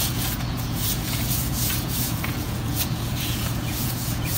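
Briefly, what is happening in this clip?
A wet, stiff-bristled wheel brush scrubs a painted car wheel coated in foaming wheel cleaner. Quick repeated brushing strokes rasp against the spokes over a steady low hum.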